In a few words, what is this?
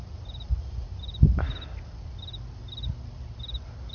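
wind, insect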